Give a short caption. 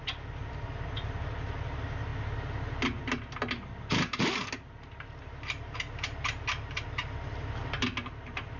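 Pneumatic 1/2-inch impact gun hammering in short bursts, four of them with a few single taps between, as it bumps the wedge nuts of a Dayton spoke wheel loose one by one; a wedge pops loose under the wheel's pressure. A steady low rumble runs underneath.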